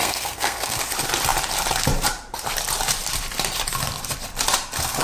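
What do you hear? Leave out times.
Aluminium foil crinkling and rustling as it is pressed and folded around a metal loaf pan.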